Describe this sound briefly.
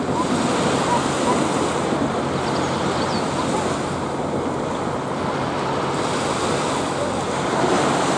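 Small waves breaking and washing up onto a sandy beach.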